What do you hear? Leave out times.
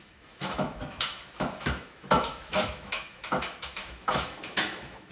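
Scattered knocks, clicks and rustles of handling work: a person climbing a stepladder and handling self-adhesive wallpaper against a ceiling.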